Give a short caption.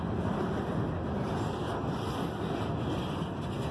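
Covered hopper cars of a freight train rolling past at close range: a steady, even noise of steel wheels on rail, with wind on the microphone.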